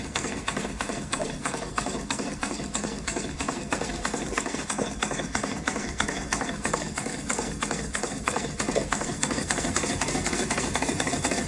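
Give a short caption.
Model O.B. Bolton-type triple-expansion marine steam engine running on compressed air.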